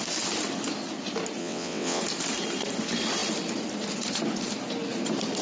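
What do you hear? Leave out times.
Yellow plastic weaving wire rustling and clicking as strands are threaded, rubbed against each other and pulled tight into a knot, in many small irregular clicks and scrapes.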